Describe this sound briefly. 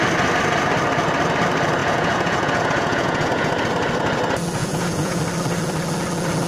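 Live-steam model locomotive being steamed up.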